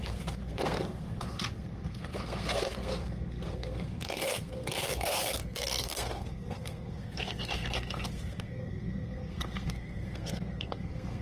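Sealed plastic film lid being peeled off a cup of ice: several loud ripping pulls about four to five and a half seconds in, with a few clicks of the ice cup being handled before it and softer crinkling of a plastic drink pouch afterwards.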